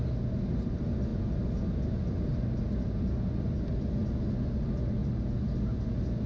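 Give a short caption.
Embraer E175 airliner cabin noise during descent: a steady rush of airflow and the drone of its General Electric CF34 turbofan engines, with a faint engine tone that drifts slowly in pitch.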